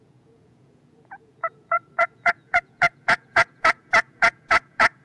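Hen turkey yelps blown on a mouth diaphragm turkey call: a long, evenly paced run of about fifteen yelps, a few each second, building in loudness over the first few notes.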